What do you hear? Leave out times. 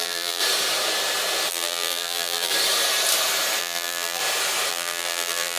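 Handheld hair dryer blowing steadily, a rushing hiss with a thin steady whine from its motor; the rush of air swells and fades as the dryer is moved over a dog's coat.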